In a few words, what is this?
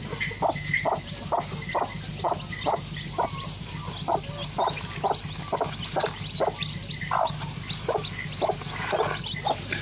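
chicken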